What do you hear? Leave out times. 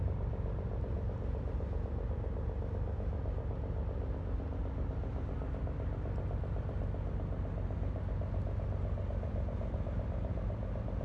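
Diesel engine of a 90 m training ship running steadily as it passes close by.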